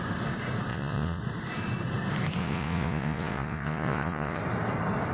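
A car driving at steady speed: a constant rush of road and wind noise heard from inside the car, heaviest in the low range.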